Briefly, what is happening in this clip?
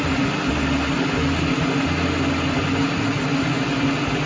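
Flashforge Adventurer 5M CoreXY 3D printer printing.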